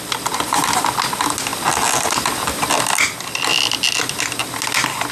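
LEGO plastic pieces clicking and scraping as fingers force a stubborn cupboard door element into its slot in the cabinet. It is a quick, irregular run of small clicks: the door is not seating.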